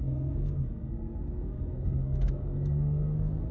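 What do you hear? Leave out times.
Car driving, heard from inside the cabin: a steady low rumble of engine and road, with the engine hum rising slightly as it picks up speed.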